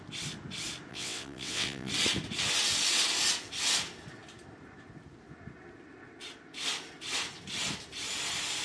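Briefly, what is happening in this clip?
Hand-tool work on a steel greenhouse pipe frame.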